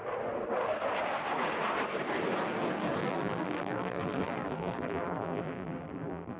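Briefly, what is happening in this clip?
Saab Gripen C fighter's Volvo RM12 turbofan jet engine going by in a display pass.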